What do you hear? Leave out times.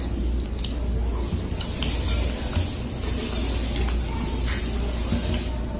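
Fingers squishing and mixing soaked rice in water in a bowl: soft wet squelching.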